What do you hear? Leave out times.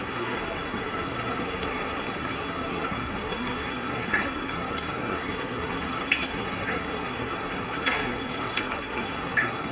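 Battered onion rings frying in hot oil in a skillet.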